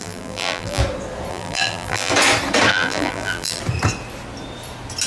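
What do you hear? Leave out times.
Cutlery and a plate knocking, clinking and scraping on a wooden table as a man eats pasta.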